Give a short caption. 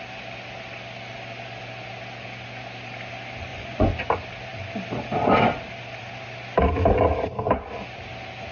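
Steady hum of a running kitchen appliance.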